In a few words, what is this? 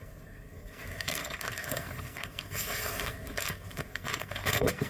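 plastic bag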